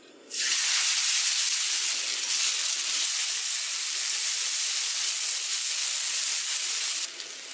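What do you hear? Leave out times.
Chinese egg noodles sizzling in hot peanut oil in a wok on high heat.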